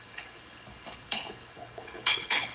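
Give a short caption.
A spoon stirring a pot of chicken curry with potatoes and peas, giving scattered clinks and scrapes against the pot.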